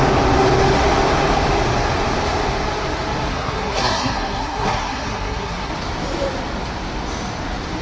Schönhauser Allee, Berlin, Deutschland - Schönhauser Allee S-Bahn Station
For my multi-channel work "Ringspiel", a sound piece about the Ringbahn in Berlin in 2012, I recorded all Ringbahn stations with a Soundfield Mic. What you hear is the station Schönhauser Allee at noon in June 2012.